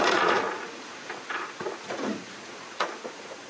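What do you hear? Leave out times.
Wooden siding boards being handled.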